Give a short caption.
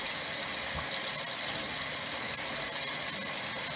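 Maytag Commercial Technology front-load washer running with a load of plush toys in the drum: a steady, even machine hum with the drum turning.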